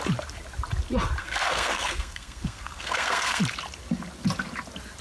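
Muddy shallow pond water sloshing and splashing around a person wading and working with their hands, in three or four separate bursts.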